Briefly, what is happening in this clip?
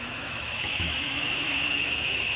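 Handheld butane soldering torch being lit.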